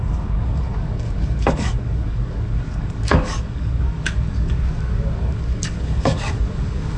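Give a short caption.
Large kitchen knife slicing steamed stuffed squid into rings on a wooden chopping board: a sharp knock each time the blade meets the board, about nine strikes at uneven intervals, some in quick pairs.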